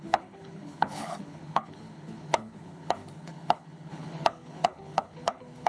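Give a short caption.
Kitchen knife dicing shiitake mushrooms on a wooden cutting board.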